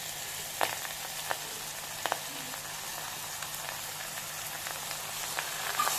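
Chopped onions and curry leaves sizzling in hot oil in an aluminium pressure cooker, a steady hiss with a few sharp crackles.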